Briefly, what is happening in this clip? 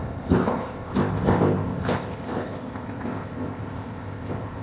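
Town street ambience heard while walking.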